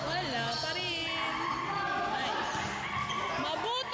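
Basketball bouncing on a hard court, with players' voices calling out.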